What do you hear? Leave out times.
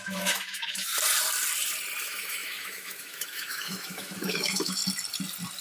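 Toilet flushing through a newly fitted rubber hinge flapper.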